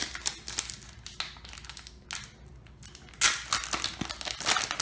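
Foil wrapper of a trading-card booster pack crinkling in the hands as it is worked open, in uneven rustling bursts that are loudest from about three and a half seconds in.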